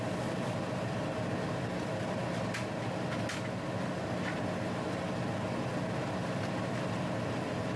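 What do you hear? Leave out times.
Pot of broth at a rolling boil on the stove, a steady rushing, bubbling noise with a low hum under it, and a handful of light clicks and clinks now and then.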